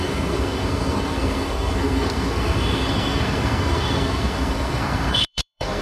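Steady low rumble of the gas burner under a steel kadhai of chicken curry cooking. The sound cuts out briefly twice near the end.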